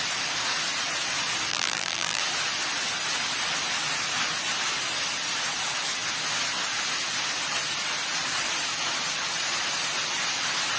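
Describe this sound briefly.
Rain falling steadily on grass and leaves, an even hiss without breaks.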